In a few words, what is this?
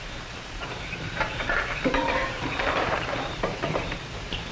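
cookware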